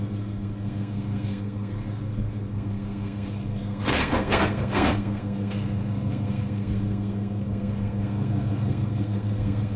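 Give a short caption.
Steady electrical hum.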